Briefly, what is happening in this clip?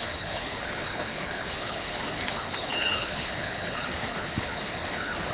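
Outdoor field ambience: scattered bird chirps over a steady high-pitched drone.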